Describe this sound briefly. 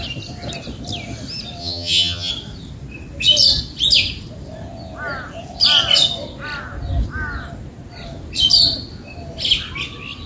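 Several wild birds chirping and calling.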